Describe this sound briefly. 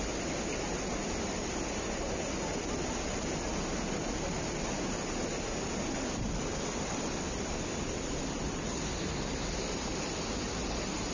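Fountain water splashing in a steady, even rush.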